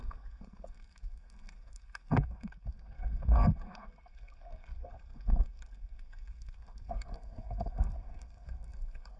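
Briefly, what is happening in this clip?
Shallow seawater sloshing and gurgling around someone wading and reaching into it.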